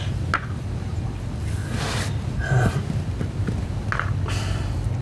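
Chess pieces clicking on a board: one sharp click about half a second in and a quick double click about four seconds in, with soft rustles between over a steady low hum.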